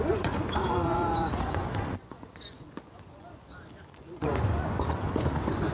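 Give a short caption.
Tennis balls struck by rackets and bouncing on a hard court during a doubles rally: scattered sharp pops.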